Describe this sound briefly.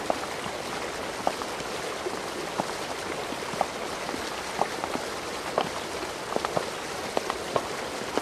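Steady hiss of rain with a scattered patter of sharp drop clicks.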